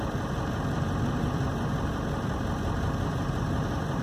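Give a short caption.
Vehicle engine idling steadily, a low, even rumble heard from inside a pickup truck's cab, with no revving or change.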